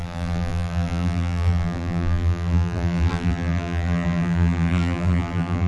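A vehicle engine running at idle, a steady low rumble.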